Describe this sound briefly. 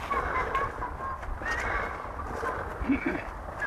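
Boxing-glove punches in a sparring round: an irregular run of short, dull slaps as padded gloves land on gloves and body, with faint voices in the background.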